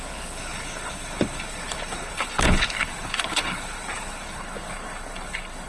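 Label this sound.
car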